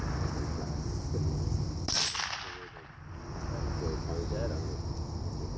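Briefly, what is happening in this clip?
.22 gunshots.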